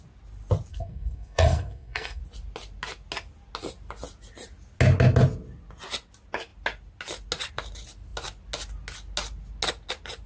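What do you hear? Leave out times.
Slotted spoon scraping and tapping in a pan of cooked basmati rice as the rice is spread and pressed level: a run of quick light scrapes and clicks.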